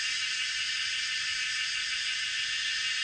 三角崙, 埔里鎮, Taiwan - in the woods
Cicada sounds, in the woods
Zoom H2n MS+XY